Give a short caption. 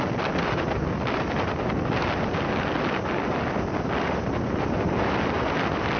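Wind buffeting the microphone aboard a motorboat under way, over the boat's engine and rushing water.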